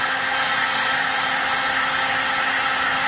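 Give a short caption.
Electric hot-air heat gun switched on: its fan motor spins up briefly.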